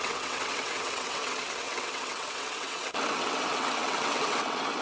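Battery-powered toy blender running, its small motor whirring as the blade spins the contents of the plastic jar. A brief break about three seconds in, after which it runs on with a steadier hum.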